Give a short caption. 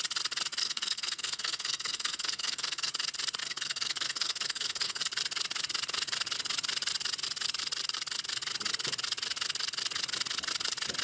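Handmade brass V-twin model steam engine running fast, a quick even chuffing with steady steam hiss.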